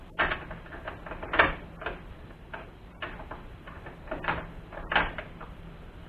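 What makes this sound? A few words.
hand tools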